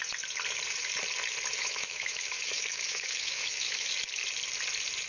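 Finely chopped onions, just added to hot cooking oil in a large pot, sizzling steadily with many small crackles as they start to fry.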